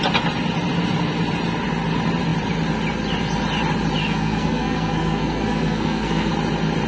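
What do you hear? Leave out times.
Diesel engine of a JCB 3DX backhoe loader running steadily as it loads soil into a tractor trolley, with a few faint knocks.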